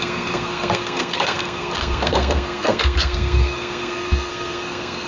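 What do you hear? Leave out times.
A steady machine hum made up of several constant tones.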